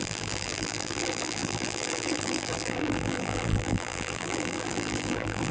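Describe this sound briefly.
BURT wood lathe running while a turning tool cuts a spinning blue resin blank: a steady scraping hiss over the motor's hum, with a few louder knocks.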